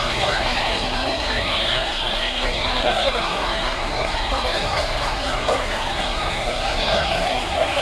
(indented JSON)
{
  "title": "Istanbul, Eminönü - Toys in motion - Market in passage underground",
  "date": "2010-09-02 13:09:00",
  "latitude": "41.02",
  "longitude": "28.97",
  "timezone": "Europe/Istanbul"
}